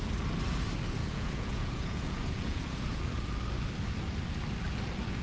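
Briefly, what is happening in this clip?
Steady motorcycle ride noise in traffic: engine and road noise with a heavy low rumble.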